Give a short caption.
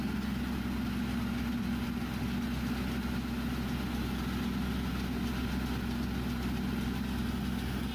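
Diesel engine of an XCMG horizontal directional drilling rig running steadily with a constant hum.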